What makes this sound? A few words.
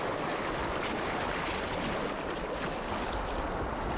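river rapids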